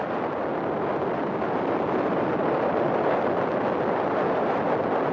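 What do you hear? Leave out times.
Steady rushing of wind buffeting the microphone on the ferry's open deck.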